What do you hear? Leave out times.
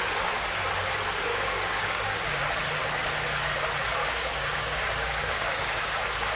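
Muddy floodwater rushing and pouring over a ledge, a steady splashing rush of water.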